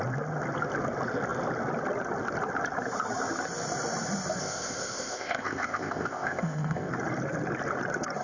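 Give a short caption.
Scuba diver breathing through a regulator underwater.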